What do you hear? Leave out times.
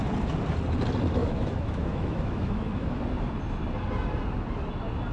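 City street ambience: a steady hum and rumble of traffic.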